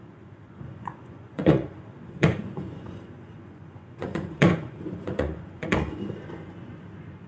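A wooden spoon knocking and scraping against a clay handi as it stirs and lifts thick rajma gravy: several short, irregular knocks, the loudest around one and a half and four and a half seconds in.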